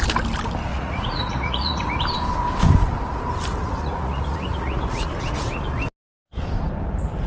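Small songbirds chirping in short repeated notes over a low rumble, with a single thump about two and a half seconds in. The sound drops out for a moment near the end.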